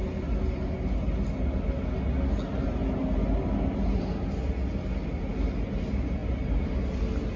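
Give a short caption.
Boeing 777-300 jet engines running during pushback.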